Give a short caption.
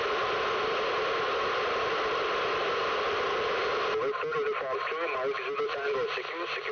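Steady hiss of an FM radio receiver with its squelch open, from an Icom IC-2730A tuned to a Space Station pass.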